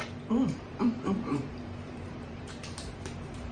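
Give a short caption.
Close-up eating sounds of snow crab meat: repeated wet lip smacks and chewing clicks.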